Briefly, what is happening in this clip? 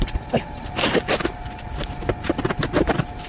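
Hollow, irregular clacks and knocks of PVC pipes and fittings being handled and pushed together on a tile floor, with a faint steady hum underneath.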